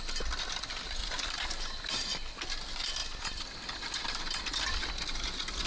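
Double-wheel push hoe being pushed through loose garden soil, its wheels and blade rattling and scraping in a quick run of irregular clicks.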